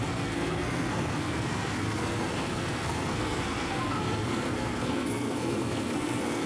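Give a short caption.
Heavy diesel trucks and other traffic driving past close by: a steady engine drone with tyre noise.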